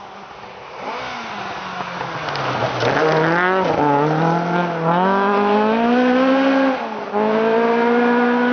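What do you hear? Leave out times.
Rally car engines at full throttle on a gravel stage.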